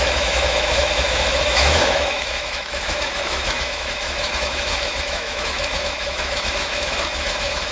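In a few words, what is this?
car engine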